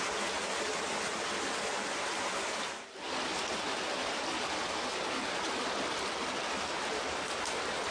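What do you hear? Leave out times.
Shallow stream water running over rocks.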